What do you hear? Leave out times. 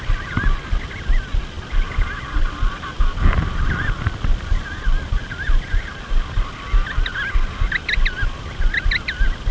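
Emperor penguin colony calling: many trumpeting calls overlap.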